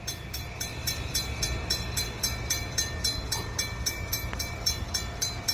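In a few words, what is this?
crossing bell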